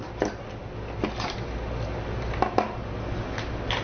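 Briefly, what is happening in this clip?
Cast-aluminium valve cover of a 2.4 Multiair four-cylinder being worked free of its last bolt and lifted off the cylinder head: a handful of light, scattered metal clinks and knocks over a low hum.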